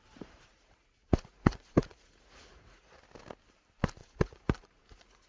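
Gloved hands slapping snow together to pack it into a firm lump: two runs of three sharp slaps, about three a second, with a pause between them.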